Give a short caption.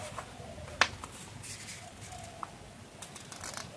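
A sheet of origami paper rustling and crackling as it is handled and folded, with many short, sharp crinkles and clicks from the paper being lifted, bent and creased, and brief rustles as hands slide over it.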